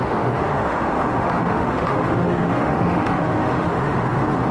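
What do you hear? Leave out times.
Steady background rumble and hiss with a faint low hum.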